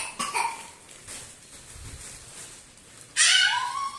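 A toddler's wordless whining: a couple of short whimpers at the start, then a louder, longer whine rising in pitch about three and a half seconds in.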